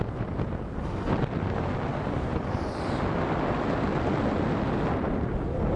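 Wind buffeting the microphone of a GoPro action camera on a moving bicycle, a loud steady rush.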